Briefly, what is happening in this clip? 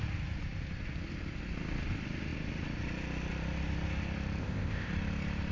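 Motocross dirt bike's engine running steadily at low revs as the bike is ridden slowly.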